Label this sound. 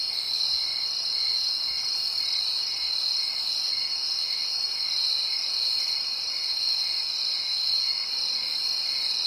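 crickets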